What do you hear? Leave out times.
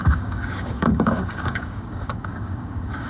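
Paper takeout bag rustling and crinkling as food and napkins are taken out of it.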